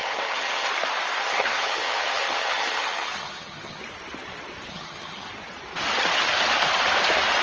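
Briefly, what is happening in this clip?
Woodland stream water rushing steadily over rocks.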